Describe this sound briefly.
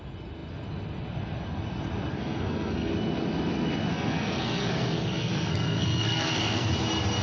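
Boeing C-17 Globemaster III's four turbofan engines at takeoff power as the jet climbs out overhead.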